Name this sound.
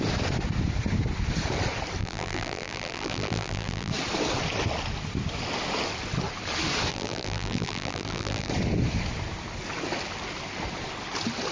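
waves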